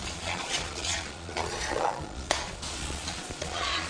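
A metal spatula stirs and scrapes wet semolina and crushed pineapple halwa mixture around a nonstick frying pan, clinking sharply against the pan a couple of times. There is a light sizzle as the just-added water cooks into the roasted semolina, over a low steady hum.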